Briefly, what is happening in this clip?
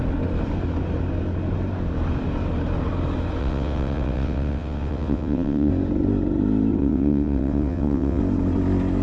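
Dirt bike engine running steadily while riding.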